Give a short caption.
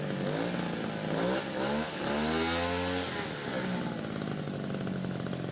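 Small petrol engine of a backpack power sprayer running after a carburetor repair for a no-start problem.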